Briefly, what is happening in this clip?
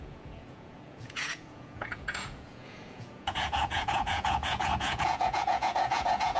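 A hand file rasping over a small metal bracket. A few short scrapes come first.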